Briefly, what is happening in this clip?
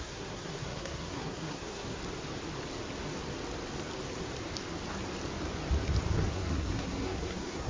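Steady rainfall, a constant even hiss of falling rain.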